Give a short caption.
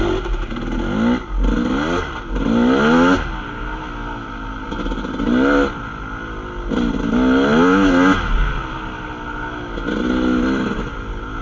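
Dirt bike engine being ridden hard, revving up again and again as the throttle is opened and shut, with several louder bursts of throttle.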